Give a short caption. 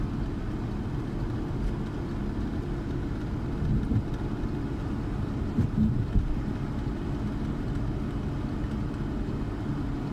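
Inside the cabin of a VW Winnebago Rialta motorhome: the engine note rises as it accelerates.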